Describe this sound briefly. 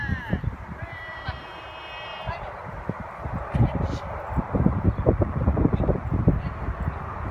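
Two high-pitched animal calls early on: a cluster of falling cries.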